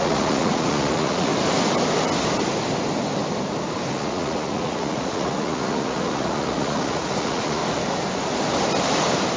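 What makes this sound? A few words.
ocean surf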